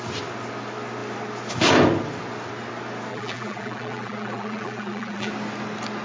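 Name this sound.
sink tap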